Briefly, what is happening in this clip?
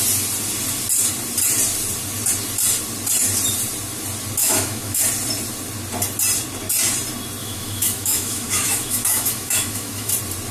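A metal spatula scraping and knocking against a metal kadai as potato pieces are stirred while they fry: irregular sharp clinks, a few close together, over a steady low hum.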